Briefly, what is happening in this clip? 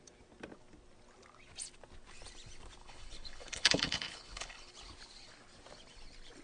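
Knocks and clatter on a bass boat's deck.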